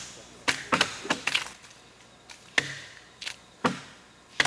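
Axes chopping into a large wooden log being hollowed out into a dugout canoe: about eight sharp blows at an uneven pace, with a short pause about two seconds in.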